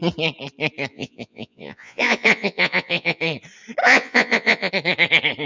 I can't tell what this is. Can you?
Try-hard mischievous laugh.
Voice, Laugh, Wheeze, Happy-Laugh, Creepy-Laugh, Laughing